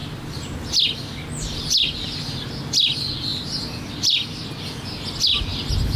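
A bird repeating a short, high, downward-slurred chirp about once a second, six times.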